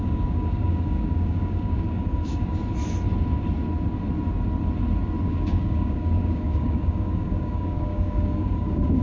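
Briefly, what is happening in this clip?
Passenger train running along the track, heard from the driver's cab.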